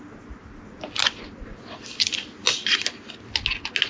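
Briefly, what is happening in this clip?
Small torque wrench doing up the screws on a 1996 Suzuki GSX-R750 fuel pump mounting plate to 5 Nm: scattered sharp clicks and light metal taps of the tool and screws.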